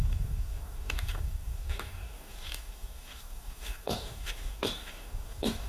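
Footsteps: sharp, fairly evenly spaced steps about one every three-quarters of a second, clearest in the second half, over a steady low rumble.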